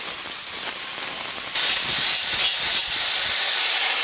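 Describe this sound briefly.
Handheld angle grinder running and grinding sheet metal.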